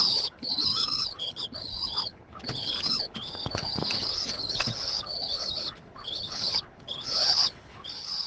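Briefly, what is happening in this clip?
Young pigeon squabs squeaking over and over in short, high, wavering calls, with flutters of their wings: the begging calls of squabs learning to feed themselves from a grain dish.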